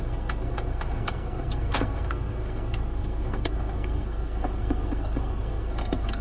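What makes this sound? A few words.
car buttons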